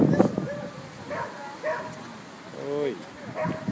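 A dog's single short call, rising and falling in pitch, about three seconds in, over people talking in the background.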